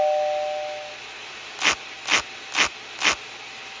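A two-note chime fades over the first second. Then a bristle brush makes four quick sweeps, about two a second, brushing milling dust out of the dental milling machine's spindle holder.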